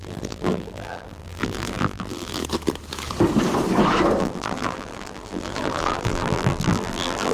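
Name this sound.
footsteps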